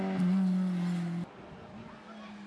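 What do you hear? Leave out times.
Škoda Felicia rally car's engine at high revs as it drives past at stage speed, the note held high for long stretches.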